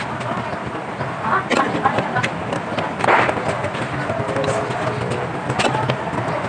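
A serving spoon knocking against the aluminium pot and the chicken bowl while cooked chicken is spooned onto rice: three short, sharp knocks, a second or two apart, over faint background noise.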